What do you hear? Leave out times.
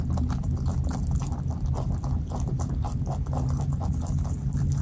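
Two rabbits chewing leafy greens (lettuce, collard greens and parsley).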